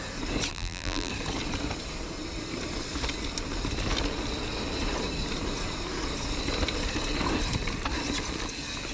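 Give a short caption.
Mountain bike ridden down a dirt trail: steady tyre noise and the bike rattling over rough ground.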